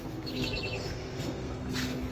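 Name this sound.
chirping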